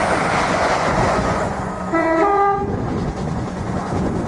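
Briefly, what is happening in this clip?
Diesel multiple-unit trains passing: wheel and rail noise with steady diesel engine drone.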